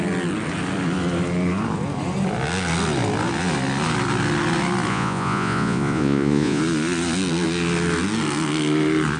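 Several 250-class motocross dirt bike engines revving hard, their overlapping pitches climbing and falling as the throttles open and close and gears change. The sound dips briefly near the end.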